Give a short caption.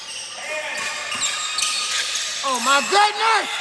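Basketball bouncing on a hardwood gym floor during play, with sneaker squeaks and shouting voices echoing in the gym.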